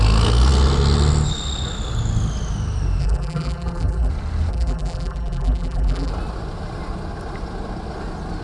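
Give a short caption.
Heavy diesel truck pulling a drawbar trailer, accelerating away.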